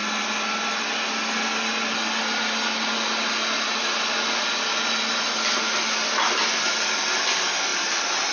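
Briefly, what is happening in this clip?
Proscenic 820S robot vacuum running with a steady motor and suction hum, with a few brief clicks along the way.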